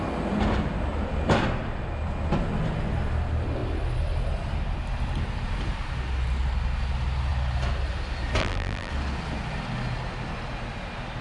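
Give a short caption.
Street traffic.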